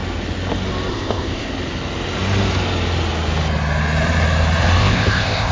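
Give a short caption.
Dacia Duster's 1.5-litre 115 HP diesel engine pulling at low revs as the SUV climbs a rough dirt track.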